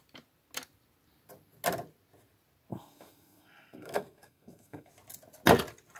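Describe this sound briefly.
Irregular clicks, knocks and rattles of a plastic CD loader mechanism against the sheet-steel chassis of a Sony micro hi-fi as it is worked loose and lifted out by hand, with softer scraping between the knocks.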